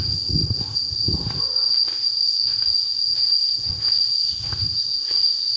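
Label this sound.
insects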